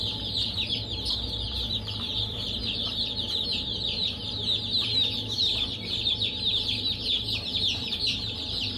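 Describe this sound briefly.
A group of baby chicks peeping without pause, a dense chorus of short, high cheeps, over a faint steady low hum.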